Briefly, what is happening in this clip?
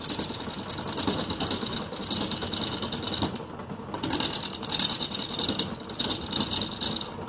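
Wood lathe running while a long flat turning tool scrapes across the face of a large spinning wooden disc.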